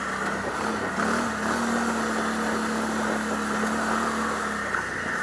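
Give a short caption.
Can-Am Outlander X xc 1000 ATV's V-twin engine running steadily under way.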